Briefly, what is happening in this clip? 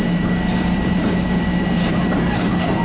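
Interior noise of an electric commuter train rolling slowly along a station platform.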